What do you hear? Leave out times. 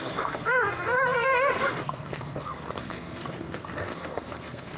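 Newborn boxer puppies squealing.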